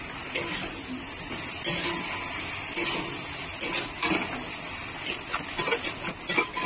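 Metal spatula scraping and knocking against a metal kadai as it stirs cut star fruit pieces. The scrapes and clicks come irregularly, then quicker in a run of strokes near the end before stopping.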